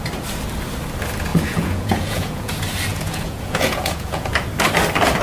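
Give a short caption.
Hive-box pieces being handled and fitted together on a workbench.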